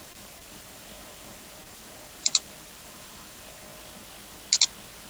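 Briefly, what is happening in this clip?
Computer mouse clicking.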